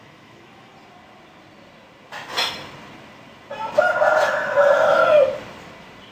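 A rooster crowing once, about three and a half seconds in, a held call of roughly two seconds that falls away at the end. It comes after a brief noise about two seconds in.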